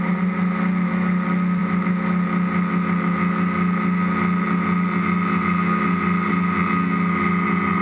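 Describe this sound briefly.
Tricopter's three electric motors and propellers running in flight, heard from a camera mounted on the aircraft: a steady, loud buzzing hum.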